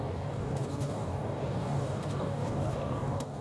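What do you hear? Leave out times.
Steady low hum of the space station's cabin ventilation, with the soft rustle of hands rubbing shampoo through hair.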